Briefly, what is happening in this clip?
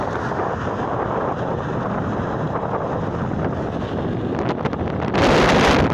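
Wind buffeting a phone's microphone while riding a bicycle fast along an asphalt road, a steady rushing noise.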